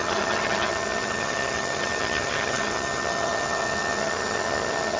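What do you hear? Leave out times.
Coffee machine running as it brews coffee into a glass of ice: a steady, even, pitched mechanical hum.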